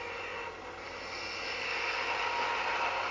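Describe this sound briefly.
Turning tool cutting a spinning maple blank on a wood lathe, shaving it down in several long passes. The first two passes are louder and the later ones lighter, all over the steady hum of the running lathe.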